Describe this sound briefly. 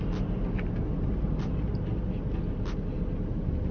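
Steady low hum of a car idling, heard inside the cabin.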